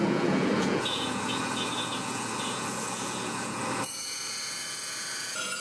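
A motor-driven grinding wheel running, then, about three and a half seconds in, a leaf-spring steel knife blade ground against the abrasive wheel: a harsh, high hiss with several steady whining tones. The sound changes abruptly twice.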